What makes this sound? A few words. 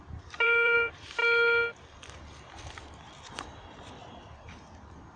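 metal detector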